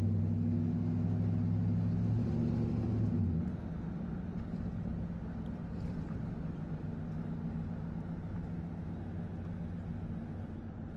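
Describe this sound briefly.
Chevrolet 350 (5.7L) V8 exhaust note heard from inside the cab of a 1990 K1500 pickup while driving, through a new 2.5-inch exhaust with a dual in/out muffler and no catalytic converter.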